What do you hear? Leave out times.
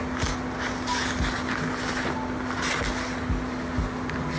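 Pages of a Bible being leafed through by hand: irregular soft paper rustles and light ticks while looking for a verse, over a faint steady hum.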